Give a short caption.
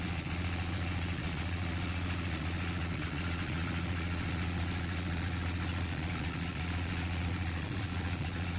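An engine running steadily at idle, an even low drone that does not change.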